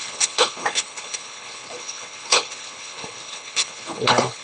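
Pork pieces sizzling in a steel wok as a metal spatula stirs them, with a steady frying hiss. The spatula clanks against the wok about half a second in and again about two and a half seconds in, and there is a longer metallic clatter near the end.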